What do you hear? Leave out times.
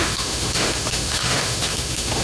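Paper being folded and creased by hand: faint, irregular crinkling and rustling with small crisp clicks.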